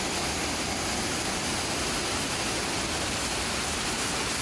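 Water released through a dam's gates, rushing and churning as whitewater in the river below: a steady rush of water.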